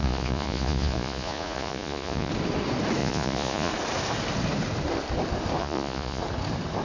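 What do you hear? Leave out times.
Wind rushing over the microphone of a camera carried by a skier moving downhill, mixed with skis sliding over packed snow. A steady, noisy rush.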